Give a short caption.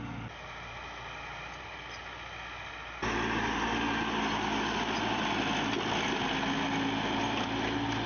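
Four-wheel-drive tractor's diesel engine running steadily under load while it pulls a disc harrow through a ploughed field.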